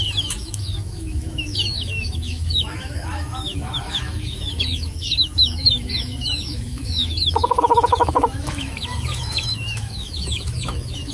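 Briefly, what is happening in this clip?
Flock of young chickens peeping over and over in short high chirps.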